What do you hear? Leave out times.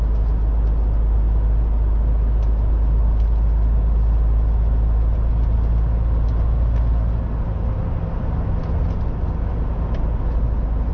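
Steady drone of a MAN TGX 18.440 semi-truck's diesel engine, with tyre and road noise, heard while the truck is driving.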